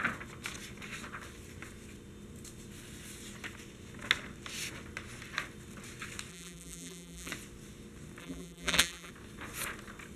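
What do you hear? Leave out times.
Large newsprint newspaper pages being handled: fingertips tapping and brushing on the paper.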